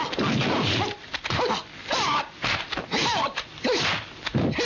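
Fighters' short shouts and yelping cries in quick succession, mixed with the sharp slaps of punches and kicks, a dubbed kung fu fight soundtrack.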